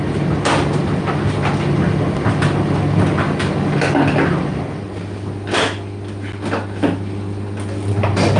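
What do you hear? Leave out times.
Indesit IDC8T3 condenser tumble dryer running with a steady hum and scattered sharp clicks and knocks.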